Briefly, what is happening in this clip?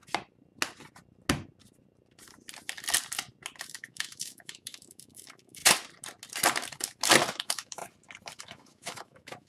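A foil trading-card pack being torn open and crinkled.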